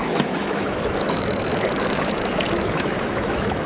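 Swift river current rushing steadily, with a few faint scattered clicks.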